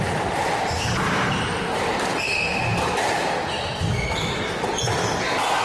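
Squash rally: the ball thudding off rackets and the court walls, with short squeaks of players' shoes on the wooden floor.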